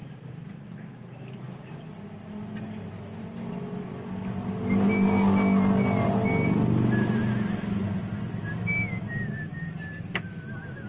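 A motor vehicle passing by, swelling to its loudest about five and a half seconds in and then fading, over a steady low hum. In the second half someone whistles a tune.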